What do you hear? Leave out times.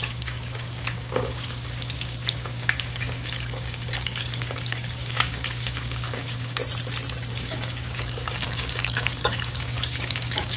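Cornstarch-coated chicken wings frying in hot coconut oil in a small pan: steady sizzling with many scattered crackles and pops.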